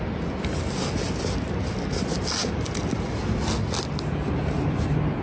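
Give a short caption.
Kitchen knife slicing through a ripe watermelon's rind and flesh, a few short crisp cutting strokes.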